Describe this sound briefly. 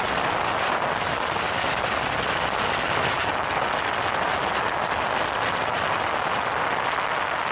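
Steady rush of wind and road noise on a motorcycle-mounted camera while the bike is under way at speed.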